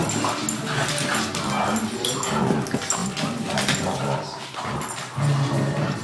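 A German shepherd and a bulldog play-fighting: a continuous run of low growls and grunts mixed with whining.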